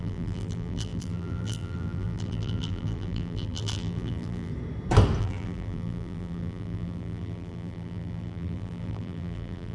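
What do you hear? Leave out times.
Light metallic clicks and jingles from the key and latch handle of an ultra-low freezer's door.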